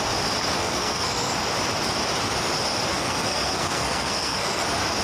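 Steady outdoor hiss with a continuous high-pitched insect chorus, like crickets, held at one pitch throughout.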